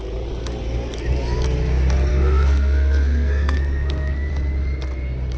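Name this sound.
motor vehicle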